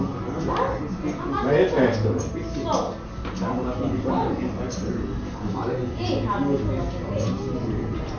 café silvia, linz-kleinmünchen